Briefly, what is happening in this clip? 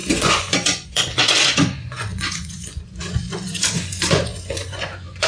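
Crinkly old tape being snipped and torn as an Iomega Jazz drive is worked loose from a metal drive cage: irregular crackling, tearing and metallic scraping and clatter in short clusters.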